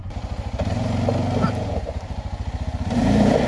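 ATV engine running at idle with a steady pulse, its pitch and level rising briefly twice.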